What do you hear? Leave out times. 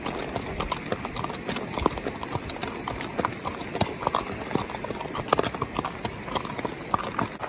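Horse hooves clip-clopping on a gravel road, a steady run of close, sharp hoof strikes heard from the saddle.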